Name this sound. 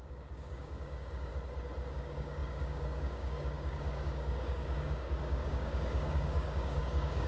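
freight train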